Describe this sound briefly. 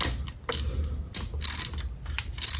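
Irregular metallic clicks and short rasps from a ratchet on a long socket extension, about six in all, as a new spark plug is run into the engine's cylinder head.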